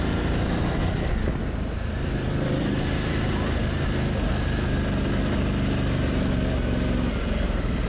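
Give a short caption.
Ducati Multistrada 1200 Enduro's Testastretta L-twin engine running under way, its pitch rising and falling again and again as the throttle is opened and closed, over a steady rushing noise.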